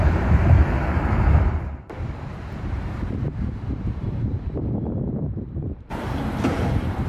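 Low road rumble inside a taxi's cabin for about two seconds, then a sudden drop to a quieter city background hiss, which turns louder and brighter for the last second or so.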